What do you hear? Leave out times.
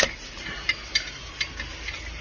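A sanding pad rubbed by hand over a plastic headlight lens, wet-sanding it: a faint, continuous rubbing scrape with scattered light clicks.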